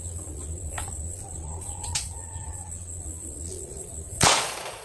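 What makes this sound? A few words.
marble gun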